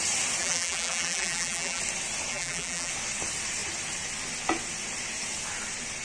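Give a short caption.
Tomato and onion gravy sizzling in a nonstick frying pan after a little water has been added, with a spatula stirring through it. The sizzle slowly fades.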